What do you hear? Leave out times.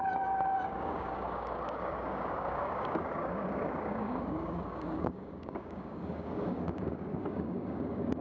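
Wet-road traffic noise heard from a bicycle in the rain: a steady hiss of tyres on wet pavement and running car engines, with many sharp ticks throughout.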